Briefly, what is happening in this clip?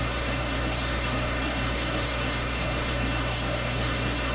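Steady electrical hum and buzz that does not change at all, with no soundtrack over it.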